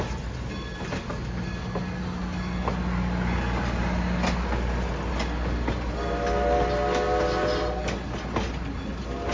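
Passenger cars of a steam-hauled excursion train rolling slowly past close by, wheels clicking over the rail joints above a steady low rumble. The locomotive's steam whistle sounds two long blasts in the second half, about a second apart.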